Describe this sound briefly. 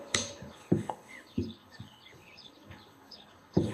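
A chef's knife cutting through raw beef and striking a wooden cutting board: about a dozen short knocks at irregular intervals as the meat is cubed. Birds chirp faintly in the background.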